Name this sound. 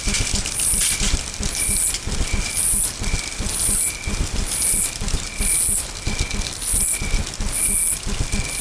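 insect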